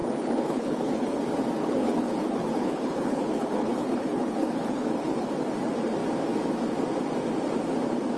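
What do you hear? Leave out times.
Steady, even cabin drone of a Beechcraft King Air 300's twin turboprop engines and propellers on final approach.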